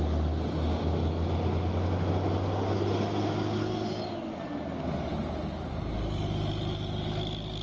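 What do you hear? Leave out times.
Diesel engine of a FAW JH6 tractor-trailer hauling cast iron, labouring uphill. It grows louder as the truck draws near and passes, with its engine pitch rising and falling and a thin high whine above the rumble.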